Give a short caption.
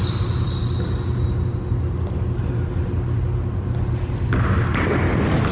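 Basketball dribbling on a hardwood gym floor.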